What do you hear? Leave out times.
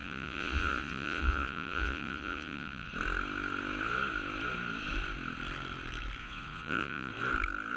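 Dirt bike engine revving up and falling back over and over as the rider accelerates and shifts around a motocross track, heard from a helmet camera with a steady rush of wind.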